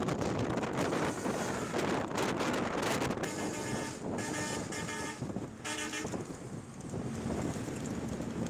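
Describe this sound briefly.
Road and wind noise of a moving vehicle, heard from on board.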